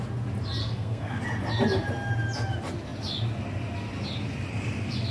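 Rooster crowing about one and a half seconds in, among short high bird chirps repeating about once a second, over a steady low hum.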